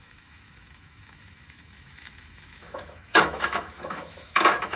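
Marinated meat skewers sizzling over a charcoal grill: a faint steady sizzle, then from about three seconds in a run of loud, irregular crackles and pops.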